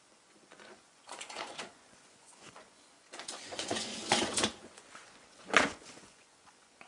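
Kitchen drawers and cupboards being opened, rummaged through and shut, in a few separate bouts of rattling, with a sharp knock about five and a half seconds in as the loudest sound.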